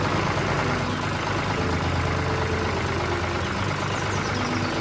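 A heavy engine running steadily at an idle, like a tractor's, with a low hum throughout.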